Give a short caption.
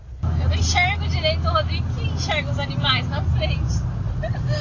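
Motorhome driving on the highway.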